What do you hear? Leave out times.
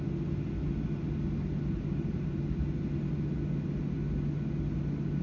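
Boeing 737-800 jet airliner with its CFM56 engines running: a steady, even rumble with a low droning hum.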